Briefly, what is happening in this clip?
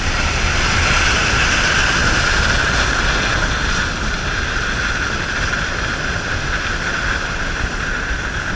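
Skis sliding over groomed snow, a steady hiss, with wind rumbling on the microphone.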